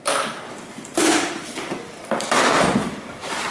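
A cardboard shipping box being opened by hand: four sudden rips and scrapes of packing tape and cardboard flaps, each fading quickly. The loudest come about a second in and near two and a half seconds in.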